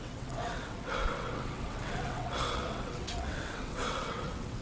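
A young man breathing heavily and unevenly, with short audible breaths in and out every half-second or so. One brief low thump sounds about a second in.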